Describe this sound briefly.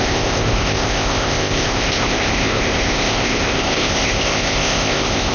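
Heavy rain pouring onto a street and pavement, a steady hiss.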